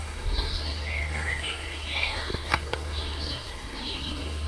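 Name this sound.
birds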